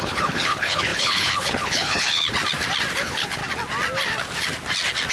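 A flock of gulls calling all around, many short overlapping cries, some rising and falling in pitch, over a steady rush of wind.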